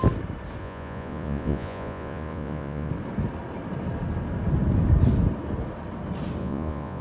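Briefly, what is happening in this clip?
Kenworth W900 mixer truck's Cummins ISM 350 diesel engine running.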